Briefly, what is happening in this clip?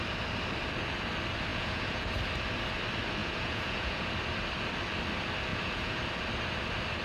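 Steady room noise: an even hiss with a faint, constant hum, broken only by a few faint clicks.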